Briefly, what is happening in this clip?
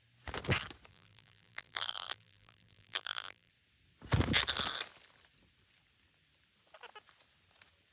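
Red-breasted parakeets giving a series of short, harsh squawks.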